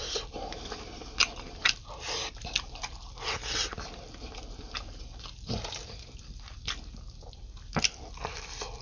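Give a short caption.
Close-miked eating sounds: wet chewing and biting of grilled mackerel, broken by irregular sharp clicks of wooden chopsticks against the dishes and the grill pan.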